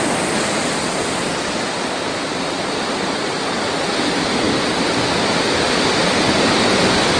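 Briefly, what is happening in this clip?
Heavy storm surf.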